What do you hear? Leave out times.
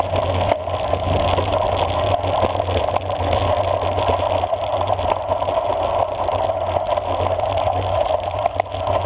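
Steady rushing wind and gravel-tyre rumble from a bicycle coasting fast down a dirt road, with a few small jolts from the rough surface.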